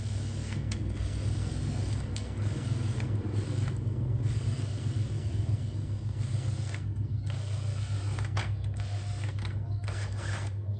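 National EZ6207 cordless drill running under test, its motor and gearbox whirring with a rapid ratcheting clatter of the clutch slipping; it stops just before the end.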